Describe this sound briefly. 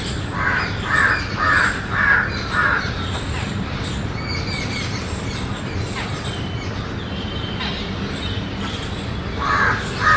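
Jungle babblers chattering.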